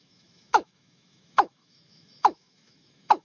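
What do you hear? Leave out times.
Watercock calling.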